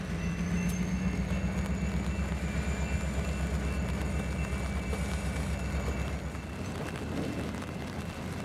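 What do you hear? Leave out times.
EMD GP35 diesel locomotives running as a tank-car train moves.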